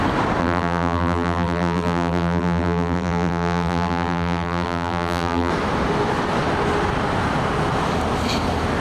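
Steady road traffic noise: vehicle engines and tyres on the road, heard as a continuous low rumble with no distinct event standing out.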